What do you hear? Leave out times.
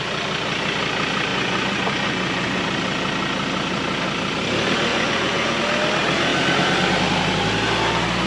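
4WD ute's engine running under load as it tows a heavy boat trailer through soft sand, over a steady rush of tyre and track noise.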